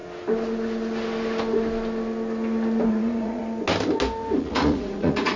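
Bambu Lab X1 Carbon 3D printer's motors humming in two steady tones, which shift slightly lower in pitch about two-thirds of the way through. A few clicks and knocks come around then as the enclosure doors are shut.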